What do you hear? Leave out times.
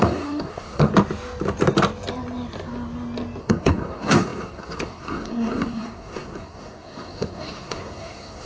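A cloth rubbing and wiping across a wooden tabletop close to the microphone, with scattered sharp knocks and bumps on the table.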